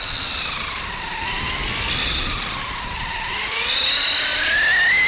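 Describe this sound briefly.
The brushless electric motor and geared drivetrain of a Traxxas E-Revo 1/10 RC truck whining.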